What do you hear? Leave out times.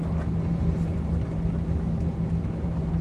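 Steady hum and low rumble of a jet airliner heard inside the cabin as it taxis, its engines at low thrust.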